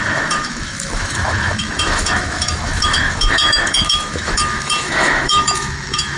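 Metal hardware on a tracking dog's harness jingling in irregular light clinks as the dog moves along sniffing, with short sniffing bursts over a low steady hum.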